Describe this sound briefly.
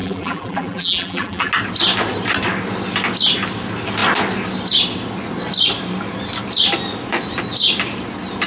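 African grey parrot bathing in a shallow water dish, flapping its wet wings and splashing.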